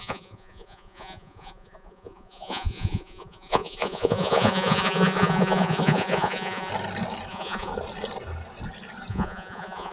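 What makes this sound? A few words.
liquid pouring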